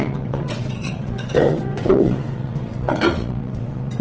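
Plastic serving spoon knocking and scraping against a food flask and plates while food is dished out: about five separate clattering knocks, over a steady low hum.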